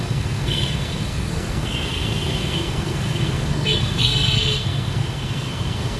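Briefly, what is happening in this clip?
Steady street traffic rumble.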